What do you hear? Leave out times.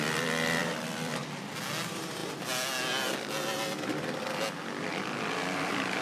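Several motocross bikes racing on a dirt track, their engines revving up and down over and over as the riders accelerate, shift and back off, the pitches overlapping.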